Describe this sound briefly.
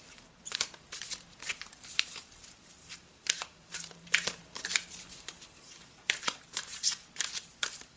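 A deck of oracle cards being shuffled by hand.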